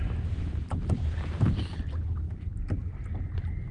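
Wind rumbling on the microphone over water around a kayak, with a few light clicks and knocks about one and a half seconds in.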